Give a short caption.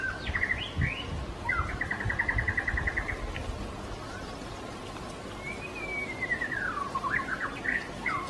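Small birds calling.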